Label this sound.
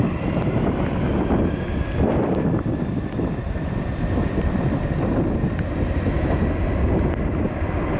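jet airliner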